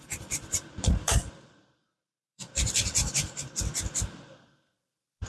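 A lime being zested on a long metal rasp grater over a bowl: runs of quick rasping strokes with light clicks, twice broken by about a second of silence.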